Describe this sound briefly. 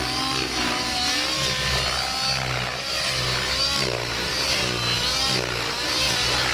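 Nitro-powered RC helicopter in aerobatic flight, its engine and rotor note rising and falling continually as it is thrown through manoeuvres.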